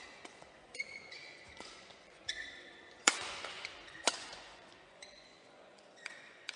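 Badminton doubles rally: sharp racket-on-shuttlecock hits, the two loudest about a second apart midway through, mixed with short squeaks of shoes on the court floor.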